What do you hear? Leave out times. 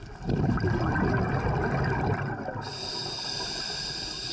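Underwater scuba dive recorded through a GoPro housing.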